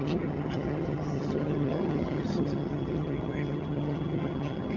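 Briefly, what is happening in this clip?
Indistinct voices nearby.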